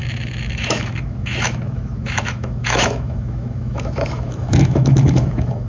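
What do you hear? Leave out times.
Clear acrylic alignment gauge plates being handled and slid against an RC truck chassis: a string of short plastic scrapes and light clicks.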